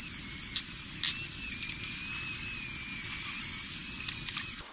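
Rotary tool spinning a small steel wire brush wheel at high speed, a steady high whine whose pitch wavers slightly as the wheel bites, scrubbing stray paint off a masked metal surface. It cuts off suddenly near the end.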